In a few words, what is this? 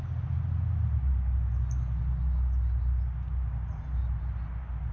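songbird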